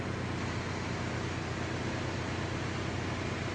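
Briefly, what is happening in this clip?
Ship's engine-room machinery running: a steady, loud drone with a low hum and no breaks.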